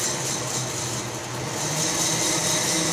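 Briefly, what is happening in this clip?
Fracino Roastilino hot-air coffee roaster running: a steady rush from its blower, with the beans rattling as they tumble in the roast chamber.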